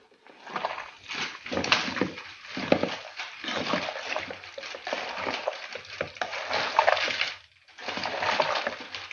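Raw pork pieces coated in spice masala being mixed and squeezed by hand in a pressure cooker, an irregular squishing of the meat with a brief pause about three-quarters of the way through.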